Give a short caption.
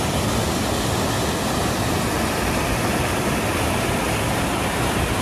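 Steady rush of river rapids over rocks.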